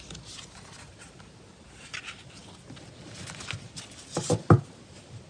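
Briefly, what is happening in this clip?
Tarot cards being handled: soft sliding and rustling swishes as cards are moved and laid over a cloth.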